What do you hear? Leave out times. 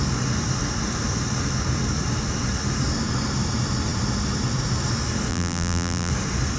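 Hot air rework station blowing a steady hiss of hot air from its nozzle onto the metal shield plate of an iPad logic board, heating the plate to desolder it.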